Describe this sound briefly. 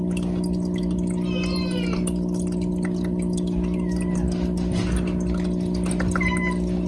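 Small pump of an automatic pet water fountain humming steadily with a trickle of water, while a kitten laps at it; short high cat mews come several times.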